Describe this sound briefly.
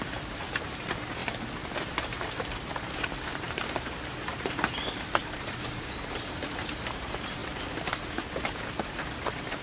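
Light rain falling steadily, with many separate drops ticking close by at irregular intervals.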